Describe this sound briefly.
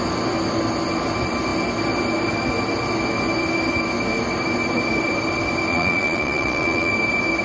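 Metal lathe running with its cutting tool turning a workpiece.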